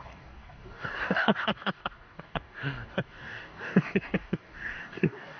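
Shallow seawater sloshing and splashing around someone wading, in a quick irregular run of short splashes that starts about a second in and keeps on.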